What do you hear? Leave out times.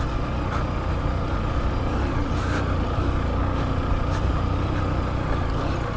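Motorcycle engine running with a steady note as the bike rides along a rough dirt track, with a low rumble and a few faint knocks.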